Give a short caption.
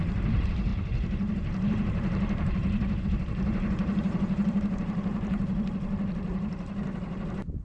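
Small outboard motor on an aluminium tinny.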